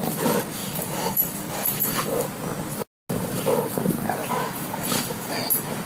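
Two dogs play-wrestling: faint grunts, snuffles and scuffling with a few sharp clicks. The audio drops out completely for a moment about two and a half seconds in.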